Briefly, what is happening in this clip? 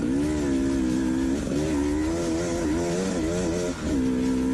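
Dirt bike engine heard from onboard the rider's own bike, its pitch rising and falling repeatedly as the throttle is worked along a trail.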